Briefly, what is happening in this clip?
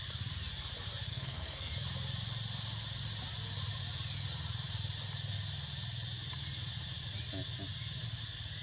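Steady high-pitched drone of forest insects, unchanging throughout.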